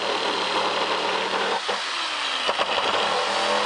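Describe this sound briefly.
A corded electric power tool cutting into a wooden pallet slat to notch it, its motor pitch shifting as it bites into the wood.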